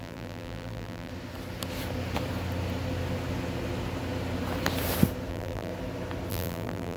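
A steady low hum from a running machine, with a few faint clicks and two brief swishes.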